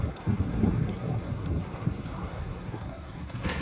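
Distant rumble of a Space Shuttle launch: a faint, uneven low crackle from the rocket exhaust that grows a little fainter near the end.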